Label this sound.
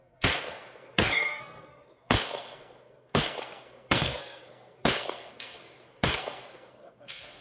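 gunshot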